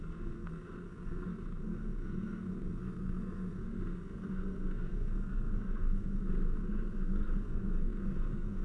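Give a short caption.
Steady low rumble of wind buffeting the microphone and bicycle tyres rolling on a wet tarmac path, with a few light clicks and rattles from the bike.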